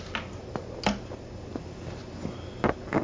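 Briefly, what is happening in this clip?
Irregular sharp clicks and small knocks, about a dozen spread unevenly, from a man handling things and shifting in bed close to a clip-on microphone.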